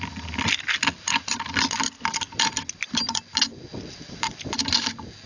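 Aluminium Trangia camp-stove pots and parts clattering and clinking as the nested kit is taken apart and set out: a quick, uneven run of metal knocks, each with a short ring, stopping about five seconds in.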